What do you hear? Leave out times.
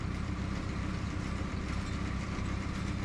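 A mobile dimension sawmill's engine running steadily.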